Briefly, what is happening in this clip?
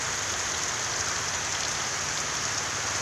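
Rain falling steadily on a waterlogged road and its puddles.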